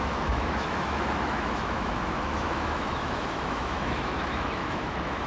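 Steady outdoor background noise under a fluctuating low rumble, with one short low bump about half a second in and a faint brief chirp near the end.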